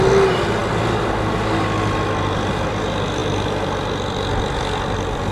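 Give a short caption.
Kubota M6040SU tractor's diesel engine running steadily under load while pulling a trailer loaded with rice sacks.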